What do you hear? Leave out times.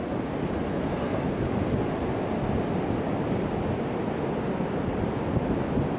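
Steady rush of wind on the microphone mixed with the wash of ocean surf on an open sand beach.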